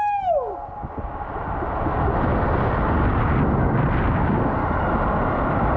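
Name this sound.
water slide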